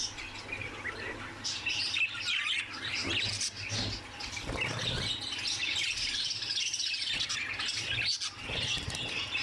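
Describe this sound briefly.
A flock of budgerigars in a breeding aviary calling and chattering together, many high calls overlapping without a break. It is the excited flock sound of budgies in breeding condition.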